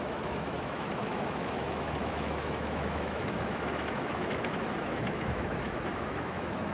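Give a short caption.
Gauge 1 model trains running along the layout's track: a steady rolling noise of wheels on rail with faint repeated clicks, over the background hubbub of a large exhibition hall.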